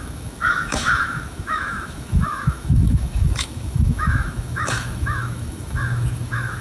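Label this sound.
drill rifle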